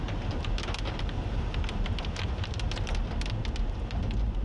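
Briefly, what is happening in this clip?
Rain pattering on a car.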